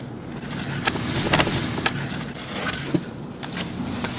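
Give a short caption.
Cardboard cake box being handled and its lid opened.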